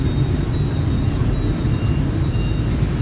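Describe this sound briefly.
Steady rumble of city street traffic, motor scooters and cars passing.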